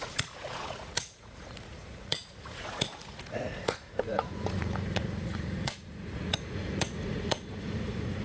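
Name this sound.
chopping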